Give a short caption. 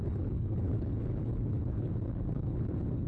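Rain on an outdoor webcam's microphone, heard as a loud, steady low rumbling noise that does not let up.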